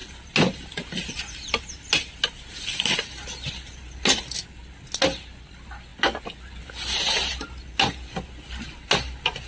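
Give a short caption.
Chopping.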